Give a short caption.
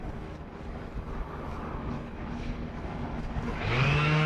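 Makita 18V cordless random orbital sander running steadily on a fiberglass centerboard patch, smoothing it before gel coat.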